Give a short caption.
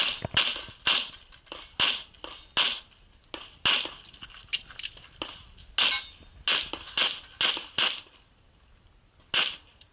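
Rapid semi-automatic pistol shots from an IPSC Classic-division stage, many fired in quick pairs.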